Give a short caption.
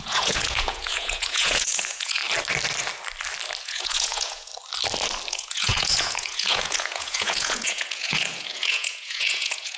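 A cat chewing and tearing at a raw duck leg, close to the microphone: a dense, irregular run of wet bites and crunches.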